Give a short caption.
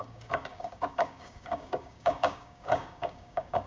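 Steel dust cover of an AK-pattern rifle being worked and pressed onto the receiver: a string of irregular metallic clicks and taps, many with a short ring.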